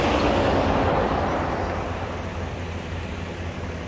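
A vehicle passing on the highway, its road noise swelling in the first second and slowly fading away, over a steady low rumble.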